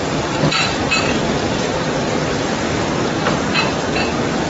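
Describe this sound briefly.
Wooden spoon knocking and scraping against a non-stick frying pan as pieces of offal and dry spices are stirred, in a handful of light scattered taps over a faint steady frying sizzle.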